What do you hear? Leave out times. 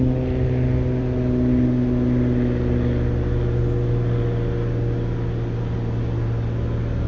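A car driving along: a steady low engine drone over road noise.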